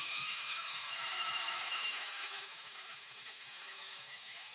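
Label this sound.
angle grinder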